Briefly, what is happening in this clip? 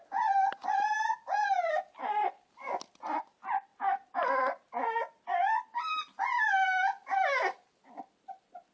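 Young American Staffordshire terrier puppies crying.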